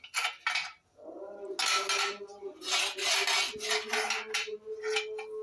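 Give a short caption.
Steel parts of a homemade lathe knocking, clinking and scraping against each other as they are handled on the welded steel bed: a few separate knocks.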